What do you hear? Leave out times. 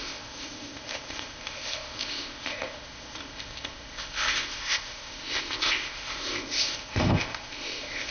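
Small metal clicks, taps and scrapes of pliers working a pin at the brake arm of a motorcycle drum-brake hub.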